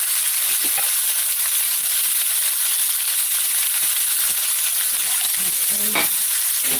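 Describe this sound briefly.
Rice and vermicelli noodles sizzling as they brown in hot beef shortening in a stainless steel pan, stirred and scraped with a slotted metal spatula.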